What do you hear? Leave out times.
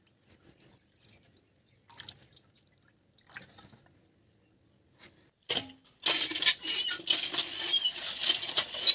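Several separate stretches of sound.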